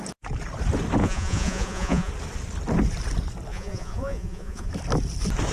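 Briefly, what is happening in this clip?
Wind buffeting the microphone over choppy sea, with repeated water splashes from a kayak paddle dipping and pulling.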